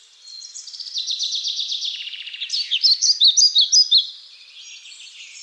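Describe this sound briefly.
Small songbird singing.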